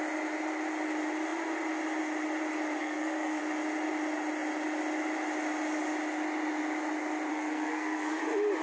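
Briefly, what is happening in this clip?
JCB crawler excavator's diesel engine running steadily under load as it digs and swings soil into a tipper truck, a constant drone that wavers slightly in pitch.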